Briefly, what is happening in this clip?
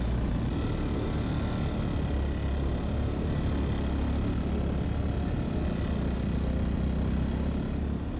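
Engine of an off-road side-by-side buggy running steadily while driving over a dirt trail, with rumbling road noise.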